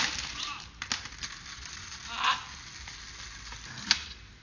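Skateboard on concrete: a loud clack of the board hitting the ground just after the start, a lighter knock about a second in and a sharp click about four seconds in, over a low rumble of wheels rolling. A short shout comes in the middle.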